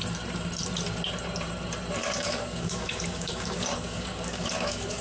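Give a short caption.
Kitchen tap running into a stainless steel sink, the water splashing off a knife blade held under the stream as it is rinsed.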